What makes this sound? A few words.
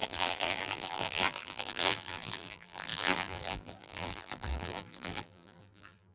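card pack wrapper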